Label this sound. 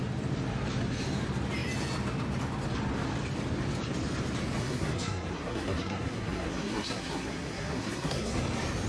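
freight train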